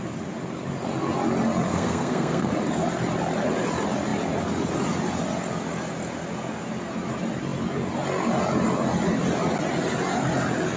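A pack of quarter midget race cars with Briggs & Stratton Animal single-cylinder engines running at racing speed around an oval. The engine noise swells twice as the cars pass near.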